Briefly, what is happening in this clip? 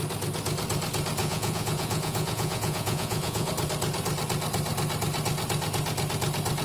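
CNY portable computerized embroidery machine stitching a design, its needle running in a rapid, steady stream of strokes. This is a test run after repair, and the machine runs through it without trouble.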